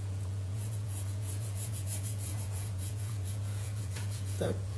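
Pencil scratching on paper in a quick run of short strokes, starting about a second in, over a steady low hum.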